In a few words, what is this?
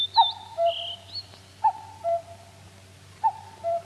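cuckoo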